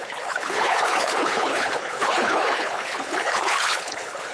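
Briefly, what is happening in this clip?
Sea waves breaking and washing in.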